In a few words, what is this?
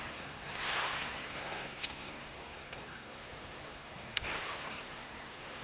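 waves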